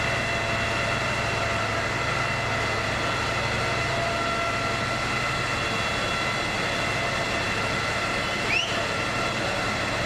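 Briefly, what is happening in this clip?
Fire truck engine running steadily, a low hum under a high steady whine.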